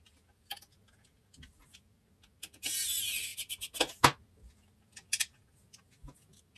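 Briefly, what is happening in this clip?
Three small screws driven one after another into the plastic housing of an automatic soap dispenser with a small precision screwdriver.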